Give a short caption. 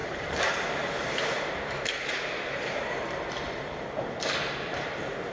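Ice hockey play on an indoor rink: a steady rink din with skates scraping on the ice and several sharp clacks of sticks and puck spread through it.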